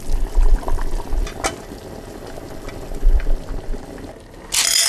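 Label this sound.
gas stove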